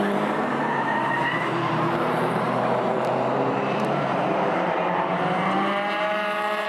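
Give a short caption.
Racing cars' engines running hard around the circuit, their pitch rising and falling with the revs.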